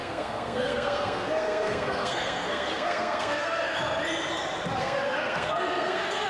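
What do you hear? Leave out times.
Basketball dribbling on a hardwood gym floor during a game, under the shouting and chatter of players, coaches and spectators, echoing in a large gym.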